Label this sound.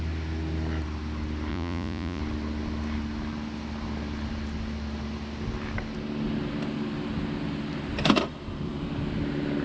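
motor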